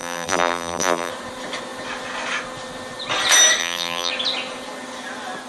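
Steel clanking on a steel welding table: two sharp knocks about half a second apart, then a louder ringing clang about halfway through with a short rattle after it, as a length of steel tubing used as a bending lever is set down. A low steady hum runs underneath.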